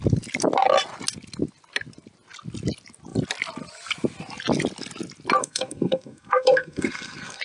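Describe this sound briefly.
Metal ladle scraping and knocking against a frying pan and the rim of a large metal cooking pot as a fried onion-and-tomato mixture is scraped into a pot of bean soup and stirred in, with soft splashes.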